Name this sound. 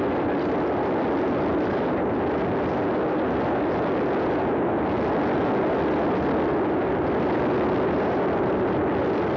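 ambient noise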